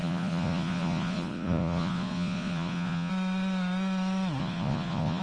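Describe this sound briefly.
Two-stroke chainsaw running and cutting into a small tree trunk.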